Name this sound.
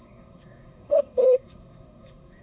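cuckoo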